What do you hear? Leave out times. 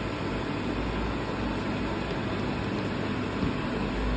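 Steady mechanical hum and hiss.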